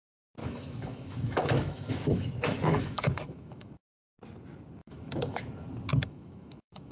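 Computer keyboard typing and mouse clicking in two spells, with a few sharper, louder knocks among them, heard over a video-call microphone that cuts out abruptly between spells.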